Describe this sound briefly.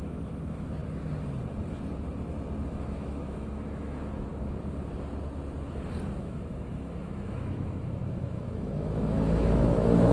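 Road traffic in a jam, heard from a motorcycle: engines running steadily at low speed.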